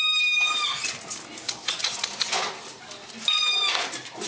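Rubber squeak toy squeezed by English bulldog puppies: a long, steady, high squeak at the start and a shorter one about three and a half seconds in, with soft rustling and snuffling between.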